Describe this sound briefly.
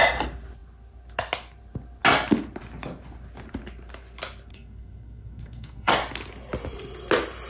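Spoon and fork knocking and clinking against a ceramic bowl and a jar while mustard and mayonnaise are spooned into crumbled boiled egg.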